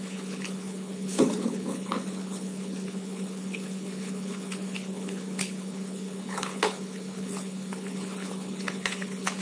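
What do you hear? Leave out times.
Scattered clicks and taps of hard plastic as a take-apart toy truck is handled and its plastic screws are turned out with a toy screwdriver.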